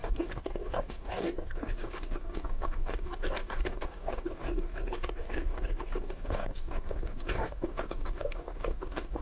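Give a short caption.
Close-miked chewing and wet, sticky mouth sounds of a person eating soft, syrup-soaked food, a steady run of small smacks and clicks, over a steady low hum.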